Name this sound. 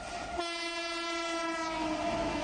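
passing train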